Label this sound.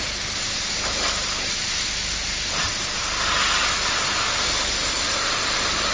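tyre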